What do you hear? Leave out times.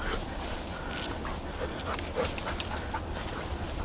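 Rustling and crunching of dry brush and grass as a hunter and dogs move through cover, with a steady low rumble of wind on the microphone. A hunting dog's whines and panting come through close by.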